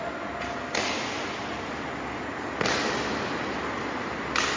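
Badminton racket strings striking a shuttlecock in a rally: three sharp hits a little under two seconds apart, over a steady background hiss.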